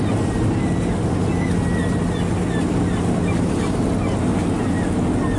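Whale-watching boat's engine running with a steady low hum, with wind on the microphone.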